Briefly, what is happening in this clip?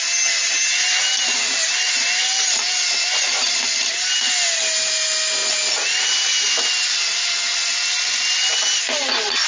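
Makita angle grinder fitted with a wire brush, scrubbing rust off the steel parts of an old vise. The motor's pitch wavers as the brush is pressed on and eased off, over a steady high hiss, with a few sharp ticks.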